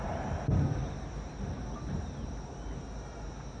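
One sharp, low boom from a distant aerial firework shell bursting, about a second in, with a short rumbling tail over a steady background noise.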